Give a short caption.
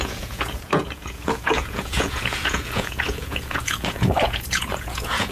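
Close-miked chewing and crunching bites of spicy fried rice with pork cartilage (ohdolppyeo), many small crackles and clicks.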